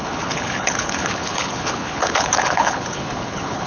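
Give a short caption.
Light plastic clicks and rattles from a clear plastic tackle box being handled while a soft plastic worm is taken out.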